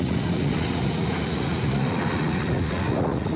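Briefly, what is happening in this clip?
Jet engines of a Boeing 737-800, its CFM56-7B turbofans, running as the airliner taxis.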